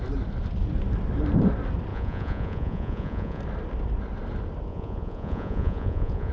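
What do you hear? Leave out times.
Wind buffeting the microphone of a bicycle riding along a paved trail, a low rumble that rises and falls in gusts.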